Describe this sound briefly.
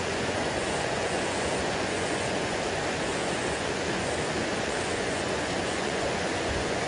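River rushing over rocks in whitewater rapids: a steady, unbroken roar of fast-moving water.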